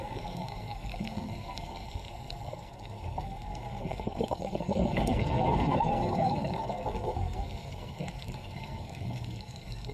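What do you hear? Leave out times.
Scuba diver's regulator breathing heard underwater.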